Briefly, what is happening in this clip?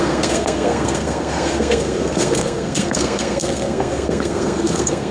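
Ambient sound of walking through a covered market aisle: indistinct voices and a steady hum.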